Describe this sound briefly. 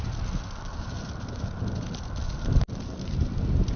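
Wind buffeting the microphone in an uneven low rumble, over a small wood fire burning and lightly crackling under a metal bucket smoker.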